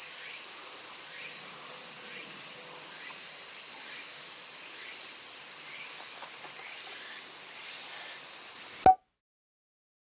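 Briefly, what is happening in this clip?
Steady high-pitched drone of summer cicadas.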